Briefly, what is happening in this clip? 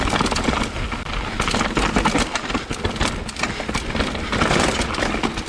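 Mountain bike descending a dirt and rock singletrack.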